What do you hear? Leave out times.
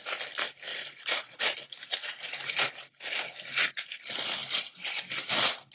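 White tissue paper being handled, unfolded and torn open at its sticker seal: a busy run of irregular crinkles, rustles and crackles.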